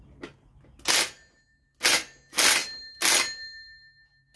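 Cordless impact wrench fired in four short bursts, tightening a chainsaw's clutch back onto the crankshaft.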